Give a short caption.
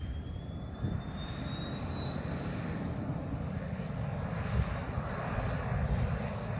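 Cessna Citation CJ4's twin Williams FJ44-4A turbofans spooling up to takeoff power.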